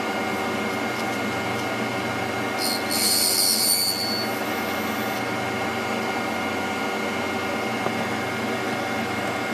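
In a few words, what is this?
wood lathe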